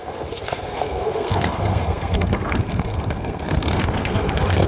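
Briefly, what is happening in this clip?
Specialized Turbo Levo electric mountain bike riding over a dry, grassy dirt trail: tyres crunching over dirt and dry grass, with scattered rattles and knocks from the bike. Gusts of wind buffet the microphone throughout.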